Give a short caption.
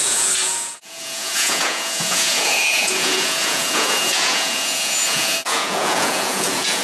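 GN 3021C thermoforming machine running: stretches of steady air hiss alternate with stretches of irregular mechanical clicks and knocks from the cycling forming and trimming stations. The sound breaks off abruptly several times where clips are cut together.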